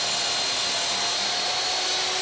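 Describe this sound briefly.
Skil MS6305-00 10-inch sliding compound miter saw, with a 15-amp motor, starting suddenly and running at full speed while the blade cuts through a wooden board.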